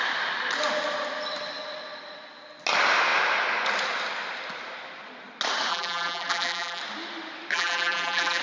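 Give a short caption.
Paleta cuir rally.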